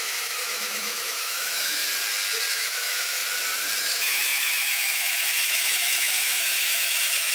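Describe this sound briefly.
Small pen-style rotary tool whirring steadily as it spins a foam polishing pad against a model car's painted body, with a hiss from the pad rubbing.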